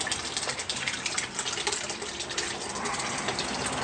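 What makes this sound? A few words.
rushing noise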